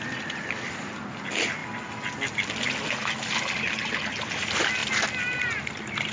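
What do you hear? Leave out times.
Canada geese calling at the water's edge: scattered short honks and softer chatter.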